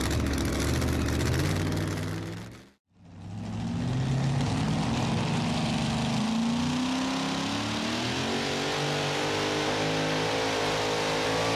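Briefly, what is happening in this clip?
Supercharged pulling-truck engine at full throttle under load.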